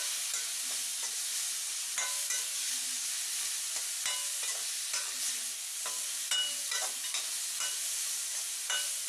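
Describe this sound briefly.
Onions, capsicum and green chillies sizzling as they are stir-fried in a kadai, with frequent clicks and scrapes of a perforated spatula against the pan.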